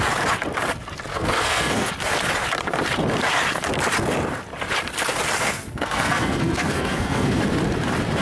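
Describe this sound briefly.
Wind rushing over the microphone of a skier's helmet or chest camera during a fast descent, with skis hissing and scraping over packed snow.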